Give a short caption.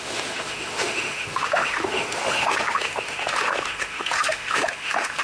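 Water splashing and sloshing in the shallows as a crocodile snaps up carmine bee-eaters fluttering at the water's edge.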